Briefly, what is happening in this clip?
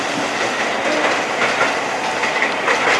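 Tokyo Metro 6000 series electric commuter train running on the track: a steady rumble of wheels on rail with clickety-clack.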